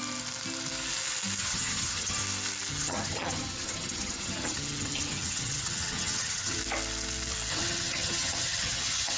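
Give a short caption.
Diced tomatoes, carrots and onions sizzling as they fry in oil in a nonstick kadai, stirred with a wooden spatula that now and then knocks against the pan.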